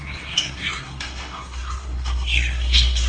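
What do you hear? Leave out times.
Budgerigars chattering.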